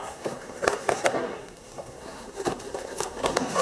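Plastic packing straps being cut and pulled off a large cardboard box: a scatter of short scrapes, snaps and clicks with the rustle of the straps and cardboard being handled.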